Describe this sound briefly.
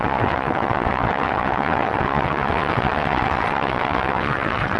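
Strong wind blowing across the microphone: a steady, loud rushing noise that does not let up.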